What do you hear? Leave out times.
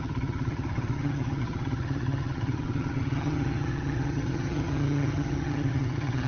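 Motorcycle engine running at steady, even revs as the bike climbs a rocky off-road trail, with scattered knocks and rattles as it rides over the stones.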